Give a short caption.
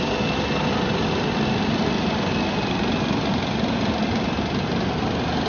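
Main battle tank driving slowly along a paved street.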